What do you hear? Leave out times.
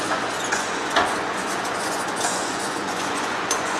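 Heavy-duty lathe running as it turns a large forged steel rotor shaft.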